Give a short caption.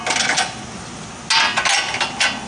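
Sheet-metal belt cover of a Scag V-Ride II mower deck clanking and rattling as it is set down and fitted into place over the deck, in irregular clusters of sharp metal knocks.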